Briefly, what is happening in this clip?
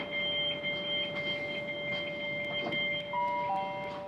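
Inside a Great Western Railway Class 387 electric multiple unit: a steady electrical whine with higher steady tones above it and a few knocks.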